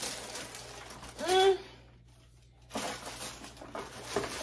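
Tissue paper crinkling and rustling as a pair of sneakers is unwrapped in a cardboard shoebox, in two stretches with a short pause between. A brief wordless voice sound comes about one and a half seconds in and is the loudest moment.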